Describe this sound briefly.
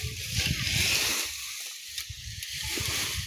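Dry leaves and twigs rustling and scraping as they are raked together with a long-handled hoe, stroke after stroke.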